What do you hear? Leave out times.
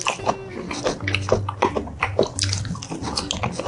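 Close-miked chewing of boiled oxtail and chives.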